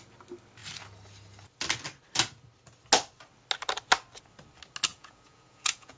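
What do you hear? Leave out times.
Irregular sharp mechanical clicks and clacks from switches and from a Sony Walkman Professional WM-D6C cassette recorder being handled: its cassette door and buttons snapping, sometimes several clicks in quick succession.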